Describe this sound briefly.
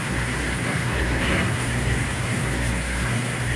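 Steady drone of running machinery: a low hum with an even hiss over it, unchanging throughout.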